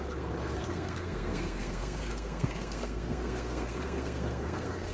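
Steady rush of circulating water and pumps from reef aquarium systems, with a low hum underneath. Light rustling and knocks of a cardboard box and its packing being handled.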